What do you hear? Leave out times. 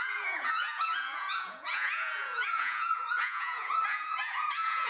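A litter of three-week-old Jamthund (Swedish Elkhound) puppies whining and squealing together: many short, high cries that rise and fall, overlapping without a break.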